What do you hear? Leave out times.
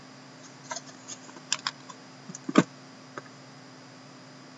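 Plastic shrink wrap on cardboard trading-card boxes being worked at and cut open: scattered short crinkles and clicks.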